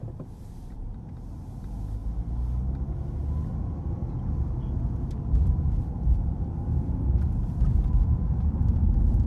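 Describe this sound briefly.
Car interior road noise.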